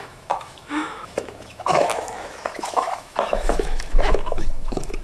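A Boston terrier chewing and mouthing a rubber ball: scattered small clicks and wet chewing noises. About two-thirds of the way in, a louder low rumble of the camera being handled takes over.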